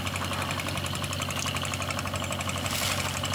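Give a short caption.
A boat engine running steadily with a low, even hum.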